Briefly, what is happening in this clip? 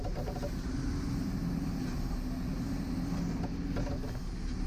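JCB 4CX backhoe loader's diesel engine running under load while the backhoe arm digs and swings, heard from inside the cab.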